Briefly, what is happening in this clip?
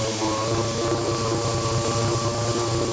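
Pneumatic random-orbital (DA) sander running steadily against a painted trunk lid: a continuous air-motor whine over a hiss of exhaust air, its pitch wavering slightly as it is pressed into the panel. It is sanding off the glossy paint coat down to the primer.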